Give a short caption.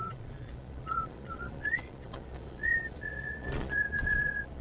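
A person whistling a tune inside a moving car: short held notes stepping up and down.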